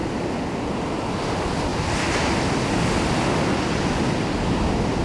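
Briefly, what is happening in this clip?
Ocean surf on a sandy beach: waves breaking and washing up the shore one after another.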